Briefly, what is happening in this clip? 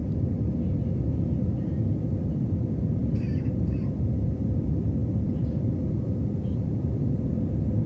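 Steady cabin noise inside an airliner in flight: jet engines and rushing air make a low, even rumble with a faint steady hum.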